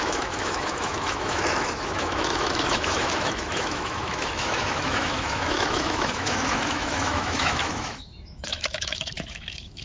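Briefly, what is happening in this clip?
Miniature DIY cement mixer running, its drum churning a wet cement-and-sand mix with a steady rough noise and many small clicks.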